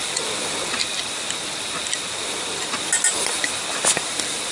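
Small sharp clicks and taps of a plastic windscreen frame being pushed and worked into a Dinky Toys Mini Moke diecast body, with a quick cluster of louder clicks about three seconds in. It is a tight fit that is not going in, which the restorer puts down to the windscreen being too thick with its glass fitted.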